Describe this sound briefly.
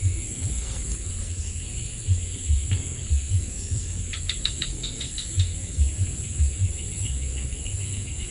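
Steady high-pitched insect drone, broken a few times by short bursts of rapid chirping trills, over irregular low rumbling bumps on the microphone.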